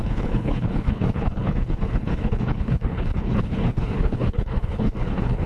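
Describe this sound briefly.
Honda Gold Wing motorcycle cruising at steady highway speed, heard from the rider's helmet: a continuous engine hum under wind noise crackling on the microphone.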